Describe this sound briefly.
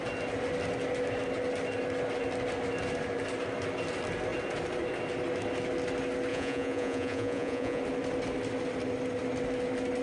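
O gauge model freight cars rolling past on three-rail track: a steady whirring rumble of metal wheels on rail with a constant hum underneath and faint clicks.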